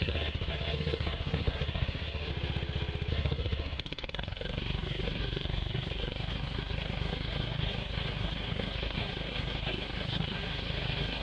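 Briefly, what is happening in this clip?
Original Cub Cadet garden tractor's single-cylinder Kohler engine running steadily through a newly fitted upright exhaust stack.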